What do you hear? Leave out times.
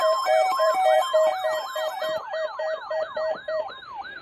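Several NOAA weather alert radios sounding their alarms together, set off by a Required Weekly Test.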